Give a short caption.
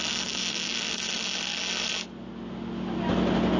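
Hammer striking steel dogs and wedges to pull a steel doubler plate tight against a boat hull for welding.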